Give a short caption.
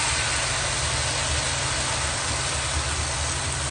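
Battered potato spirals on skewers deep-frying in hot oil in a pan, a steady sizzle.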